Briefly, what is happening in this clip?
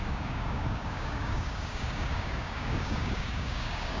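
Gusty wind on the microphone, buffeting in the low end, over a steady wash of rain and passing traffic on wet roads.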